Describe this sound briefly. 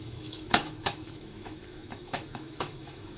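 Hands kneading soft, oil-greased rice-flour dough on a plate: scattered soft slaps and clicks at an uneven pace.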